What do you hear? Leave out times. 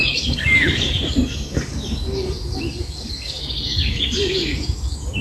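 Many small songbirds chirping and singing at once, a dense mix of short calls and trills, over a low steady rumble.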